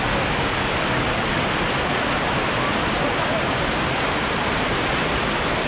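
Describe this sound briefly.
Steady rush of falling water from the Benang Kelambu waterfall, many thin curtains of spring water pouring down a vine-covered cliff into a shallow rocky pool.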